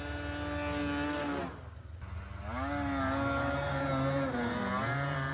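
Two-stroke snowmobile engine running at high revs, its pitch held nearly steady for about two seconds. After a brief break, the revs rise and fall as the throttle is worked.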